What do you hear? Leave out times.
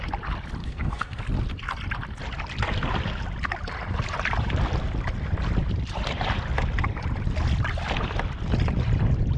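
Wind rumbling on the microphone over water lapping and splashing around a sea kayak being paddled.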